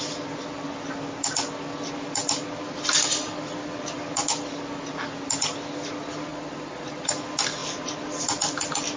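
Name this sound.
computer mouse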